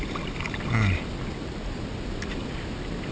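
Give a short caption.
A kayak being paddled through shallow creek water: paddle strokes splashing over steady water noise, with a few sharp knocks scattered through, likely the paddle touching the hull.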